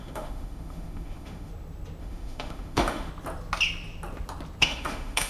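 Table tennis ball clicking off bats and bouncing on the table in a short exchange of about four quick hits, starting about three seconds in.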